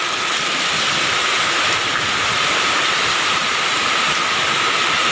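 Heavy rain pouring down in a steady, loud hiss, with a faint thin high tone running through it.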